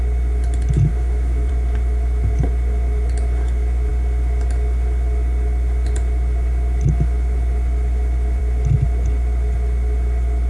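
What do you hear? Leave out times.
Fujitsu MEA3320BT 3.5-inch SATA hard drive spinning at 3,600 rpm with a steady low hum and faint whine, its heads seeking during file access and transfer.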